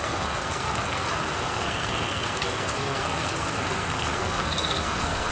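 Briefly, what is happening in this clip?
Heavy monsoon rain falling steadily.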